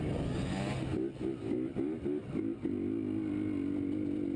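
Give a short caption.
Yamaha Blaster ATV's single-cylinder two-stroke engine being ridden hard, revving up and down with the throttle and gear changes.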